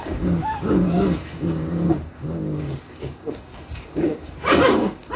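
Puppies making a string of short whining, moaning calls, then two louder yelps about four and a half seconds in.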